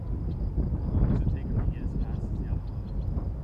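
Diesel freight locomotives approaching, a steady low rumble, with wind on the microphone.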